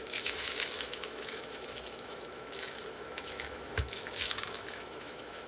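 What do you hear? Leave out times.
A spatula folding flour into a thick cream cheese batter in a glass bowl. It makes repeated, irregular crunchy scraping and squishing strokes as the dry flour is worked into the dough.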